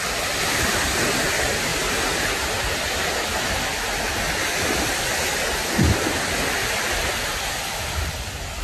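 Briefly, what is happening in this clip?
Ocean surf breaking and washing up the beach in slow swells.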